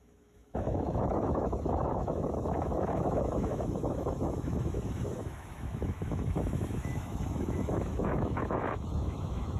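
Strong wind buffeting a phone's microphone, with surf breaking on a beach underneath. It starts suddenly about half a second in and stays loud and uneven.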